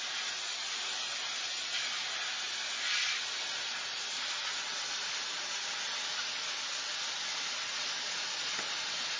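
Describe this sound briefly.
Multipro LCM 2500 laser cutting machine cutting sheet steel: a steady hiss of the cutting jet at the head, running without a break.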